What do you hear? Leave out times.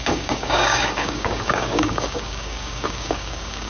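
Jilapi (jalebi) deep-frying in hot oil, a steady sizzle. Over it come repeated sharp clicks and scrapes of a slotted metal spoon against the metal pan as the jilapi are turned and lifted out.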